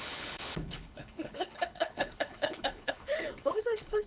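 A burst of TV-static hiss, a video transition effect lasting under a second, cuts off sharply and is followed by a woman talking.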